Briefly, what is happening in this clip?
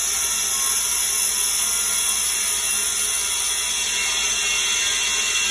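Compressed air from an air-compressor inflator hissing steadily into a UTV sand tire to seat its bead on a beadlock wheel. The hiss is high and even.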